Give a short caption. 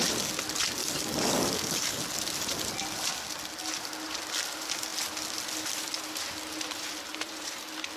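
Wet snow falling on a street: a steady patter and hiss of wet flakes and drops on the pavement, with scattered sharper ticks and a faint steady hum underneath.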